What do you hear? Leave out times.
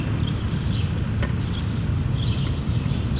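Small birds chirping now and then over a steady low rumble of outdoor background noise.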